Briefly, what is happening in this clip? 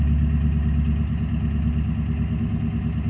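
Ford E350's 7.3-litre Power Stroke V8 turbo-diesel running at idle, heard at the rear by its dual 5-inch exhaust outlets: a steady, deep drone.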